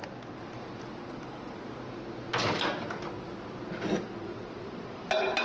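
Microwave oven door unlatched and swung open with a clunk about two seconds in, then a bowl set down on the glass turntable with two sharp knocks near the end.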